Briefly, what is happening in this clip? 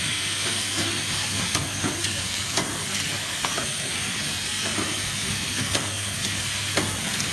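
Automatic saw-blade tooth brazing machine running, heating a carbide tip onto a circular saw blade tooth: a steady hiss over a low hum, with frequent small mechanical clicks.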